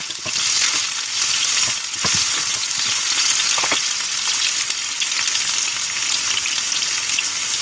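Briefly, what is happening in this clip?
Chicken wings frying in hot oil, a steady dense sizzle.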